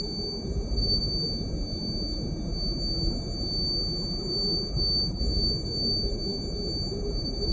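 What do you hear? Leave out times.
A sustained high-pitched beep, a steady ear-ringing tone, over a constant low rumbling noise.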